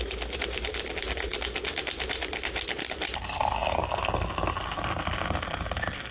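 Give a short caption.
Close-up kitchen tableware handling sounds in several short takes.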